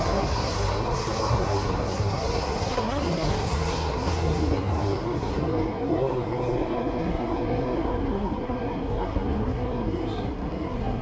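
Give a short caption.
Electric metro train (Singapore MRT, Thomson–East Coast Line) running in a tunnel, heard from inside the car: a steady rumble of wheels on rail under a motor whine that slowly falls in pitch as the train slows into the station.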